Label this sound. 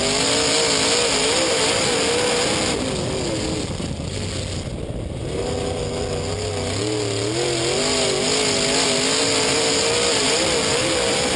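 race car engine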